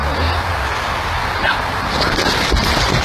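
A person running on grass, a quick run of several heavy footfalls close to the microphone starting about two and a half seconds in.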